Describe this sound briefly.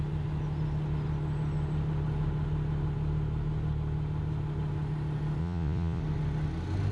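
Novitec-tuned Ferrari F12 N-Largo S's 6.3-litre V12 running at low speed. Its pitch holds steady and steps up and down a few times.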